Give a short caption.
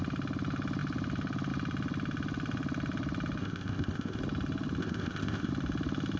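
Single-cylinder diesel engine of a Kubota two-wheel walking tractor running steadily under load as it pulls a trailer through deep mud.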